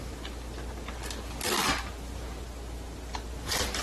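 Thin plastic sheet being sliced by the freshly sharpened bit of a True Temper Kelly Works Flint Edge double-bit axe in a sharpness test: one short cut about one and a half seconds in, and a fainter one about three and a half seconds in.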